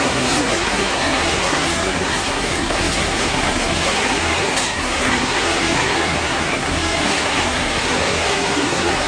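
Steady droning rumble and hiss of a car ferry's machinery on the vehicle deck while under way, with a low hum under it. A faint short click about four and a half seconds in.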